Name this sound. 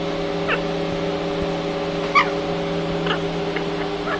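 parakeet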